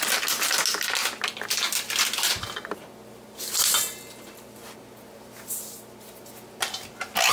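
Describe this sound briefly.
Clinks and scrapes of a measuring cup and utensils against a stainless-steel mixing bowl.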